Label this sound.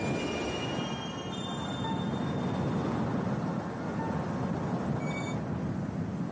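noise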